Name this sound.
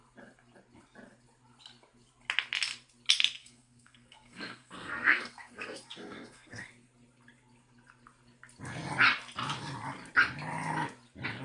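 puppy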